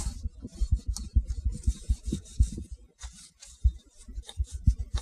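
Cotton patch and vinyl-gloved fingers rubbing over the stripped frame of a Zastava M70 pistol while it is wiped clean: short, irregular scuffing strokes with many soft bumps from handling.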